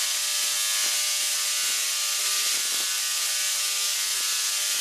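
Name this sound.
Tesla coil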